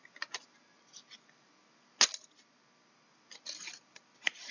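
Trading cards and foil card packs being handled on a table: a sharp tap about two seconds in, the loudest sound, another near the end, and a brief rustle of pack wrappers in between.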